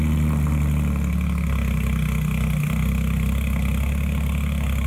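Porsche 992 GT3's 4.0-litre flat-six idling steadily through a freshly fitted Soul Performance competition valved exhaust with headers.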